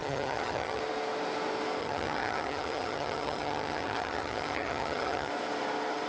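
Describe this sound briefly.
Landis surface grinder running: a steady hum from the wheel spindle and table drive while the table carries the straight edge castings back and forth under the grinding wheel for a light pass.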